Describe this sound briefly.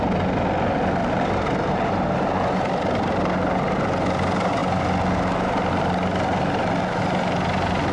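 Airbus H225M Caracal twin-turbine helicopter on its approach and landing hover, its five-bladed main rotor and turbines running loud and steady. A thin high turbine whine sits over the rotor noise.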